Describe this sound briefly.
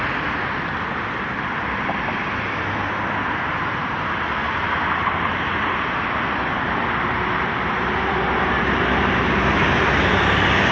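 Steady road traffic noise: cars passing on a busy multi-lane city road.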